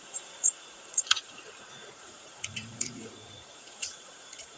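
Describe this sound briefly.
Steady hiss of a flowing river, with scattered sharp clicks and ticks at irregular intervals.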